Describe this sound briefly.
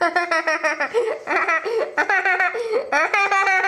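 Toy hamster's high-pitched, sped-up voice, squeaky and giggle-like, in short repeated phrases at a steady pitch.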